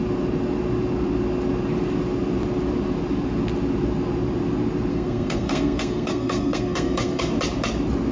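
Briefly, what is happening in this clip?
Wire whisk beating thin cheesecake batter in a stainless steel bowl, its wires clicking and scraping against the metal.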